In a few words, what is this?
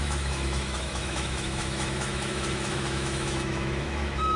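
backup alarm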